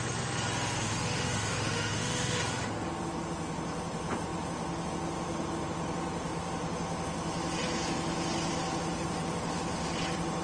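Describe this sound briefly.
A Detroit Diesel two-stroke engine drives a circular sawmill blade, running steadily throughout.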